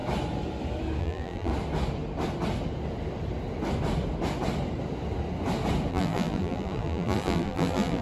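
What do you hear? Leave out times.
Tokaido Line E231-1000 and E233-3000 series electric commuter train pulling away, its wheels clattering heavily over rail joints on a steel railway bridge as it gathers speed.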